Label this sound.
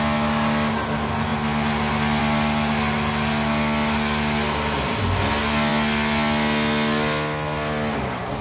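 motor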